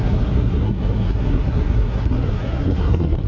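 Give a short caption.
Wind buffeting an action camera's microphone on a Yamaha R15 V4 ridden at highway speed, with the bike's single-cylinder engine running underneath.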